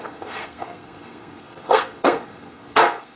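Dough being worked on a kitchen countertop: a few soft pressing sounds, then three sharp knocks in the second half as the dough and hands hit the counter.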